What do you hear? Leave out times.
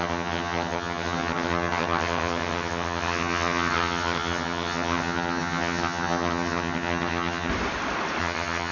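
Small waves washing and sloshing into a rocky tide pool between barnacle-covered boulders: a steady watery hiss with irregular low rumbling underneath.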